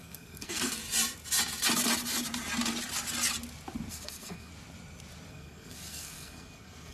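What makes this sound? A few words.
pizza peel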